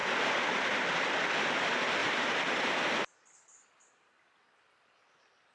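A steady, loud rushing noise that cuts off abruptly about three seconds in, leaving near silence with a few faint high chirps.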